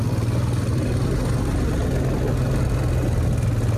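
ATV (four-wheeler) engine running steadily while riding along a dirt road, a loud, even low drone.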